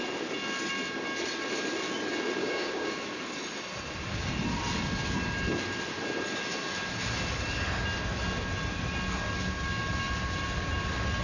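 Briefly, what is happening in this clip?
Freight train rolling past: railcar wheels rumbling and clattering on the rails in uneven waves, with a thin steady squeal from the wheels held throughout.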